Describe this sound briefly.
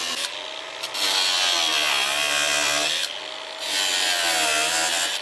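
Angle grinder cutting into the sheet-steel floor and firewall of a Chevy S10 truck, clearancing room for a Turbo 400 transmission. There are two long passes.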